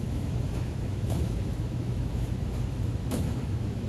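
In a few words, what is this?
medicine ball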